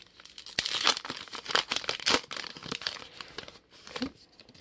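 A pack of 2021 Topps Archives baseball cards being opened by hand: the wrapper crinkles and tears and the stack of cards rustles as it is pulled out and fanned. It is a run of sharp crackles that dies away just before the end.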